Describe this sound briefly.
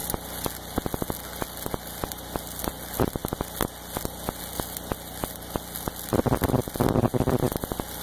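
Stick welder's arc crackling steadily as it lays a bead on steel plate.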